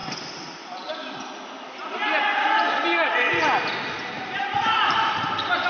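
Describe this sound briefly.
Indoor futsal play: players shouting and calling to each other across an echoing sports hall, with the ball being kicked and bouncing on the court floor.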